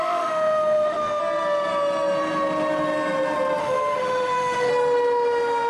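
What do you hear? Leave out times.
Fire engine's siren wailing loudly.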